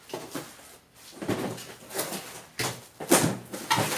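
Cardboard shipping box being handled and torn open by hand: a series of short, rough tearing and scraping noises with bumps of cardboard, loudest past the middle.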